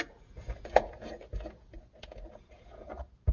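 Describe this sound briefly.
Replica cup-ramen noodles and toppings being handled and drawn out of a paper cup onto a hardened fake soup spill.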